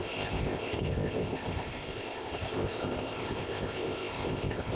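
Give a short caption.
Karakoram Express passenger train running on the rails, a steady rumble of wheels and track.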